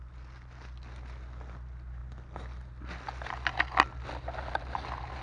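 Rustling and crackling of moss, dry leaves and twigs as a gloved hand works through the forest floor beside a porcini, turning into a run of sharp snaps and clicks in the second half, under a low steady rumble.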